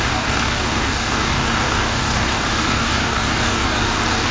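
Diesel engine on a workshop stand running steadily at idle, with an even low hum and no revving.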